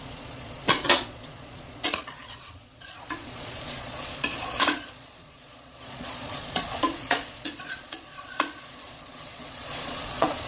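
Sliced onions, ginger-garlic paste and green chillies frying and sizzling in oil in an aluminium pressure cooker, while a steel spoon stirs them, scraping and knocking against the pot many times.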